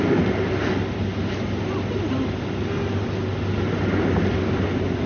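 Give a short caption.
Steady cabin noise of a car driving: engine hum and road noise heard from inside the car.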